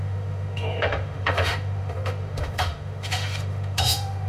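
Metal slotted ladle and spatula clinking and scraping against a stainless steel wok of sauce, about five knocks, the last ringing briefly, over a steady low hum.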